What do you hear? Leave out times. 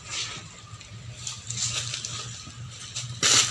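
Scattered rustling and crunching.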